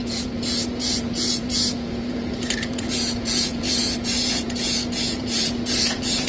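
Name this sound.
spray can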